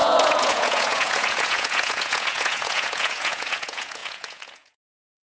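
Applause: many hands clapping with a cheer at the start, fading out about four and a half seconds in.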